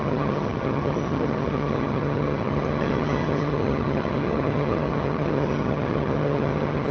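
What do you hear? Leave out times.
Victoria line 2009 Stock Underground train running through a tunnel, heard from inside the carriage as a steady rumble of wheels and running gear.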